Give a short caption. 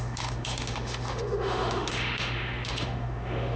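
Typing on a desktop computer keyboard with long fingernails.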